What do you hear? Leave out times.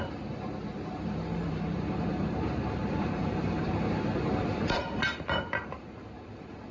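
Sharp metal-on-metal strikes on steel parts: a few scattered blows.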